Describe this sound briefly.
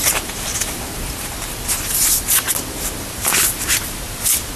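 Tarot cards being handled.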